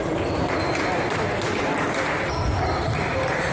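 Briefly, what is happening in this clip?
Table tennis ball clicking off bats and the table in short, intermittent exchanges during rallies, over steady background chatter in a large sports hall.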